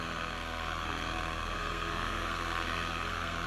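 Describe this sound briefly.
Motors and propellers of the low-flying aircraft carrying the camera, running steadily with a pitched whine.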